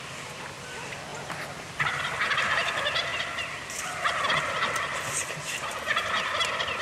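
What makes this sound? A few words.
turkey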